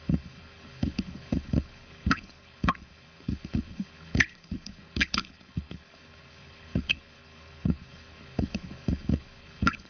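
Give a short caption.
A run of irregular sharp clicks and knocks over a faint steady hum.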